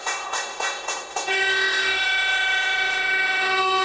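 Spectators clapping, then a fan's air horn sounding one long steady blast from about one and a half seconds in, in celebration of a goal just scored.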